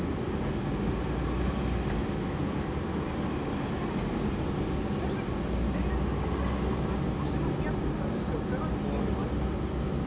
walk Podil, Kiew, Ukraine - atmo walkway